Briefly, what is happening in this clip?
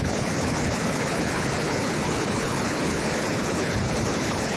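Floodwater pouring over a low concrete causeway and through its culvert in a steady, even rush of water.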